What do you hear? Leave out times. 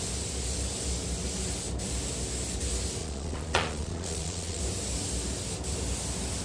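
Compressed-air spray gun hissing steadily as coating is sprayed onto the car body, over a steady low rumble.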